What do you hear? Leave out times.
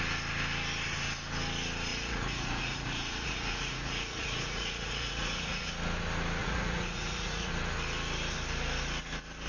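Electric arc welding of a threaded steel socket onto a steel pipe, the arc running continuously over a steady low machine hum and a high steady whine.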